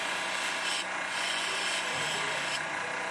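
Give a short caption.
Grinding wheel running with a steel chisel pressed against it, a loud steady hiss of steel on the stone over the hum of the drive.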